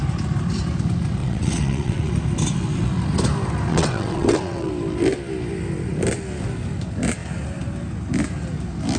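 Many dirt bike engines running together at a race start line, a steady low rumble with individual bikes revving up and down over it. Scattered sharp clicks sound through it.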